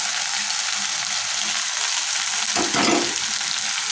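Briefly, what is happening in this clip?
Shredded jackfruit rind and grated coconut sizzling steadily as they fry in an aluminium pan, with faint scrapes and ticks from being mixed and stirred.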